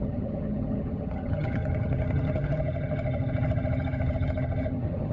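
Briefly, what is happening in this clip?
1985 Pontiac Trans Am's V8 exhaust while driving.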